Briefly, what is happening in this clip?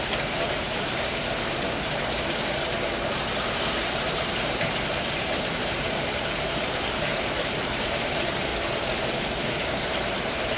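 Steady rushing background noise with a faint hum, like running water or plant machinery.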